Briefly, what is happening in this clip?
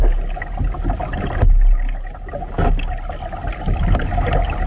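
Kayak paddle strokes in calm creek water.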